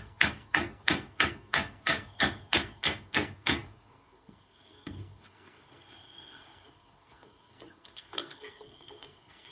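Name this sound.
hammer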